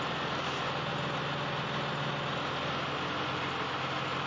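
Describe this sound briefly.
Tractor diesel engine running steadily while the front loader is worked hydraulically to uncouple and lift away from a bale grab.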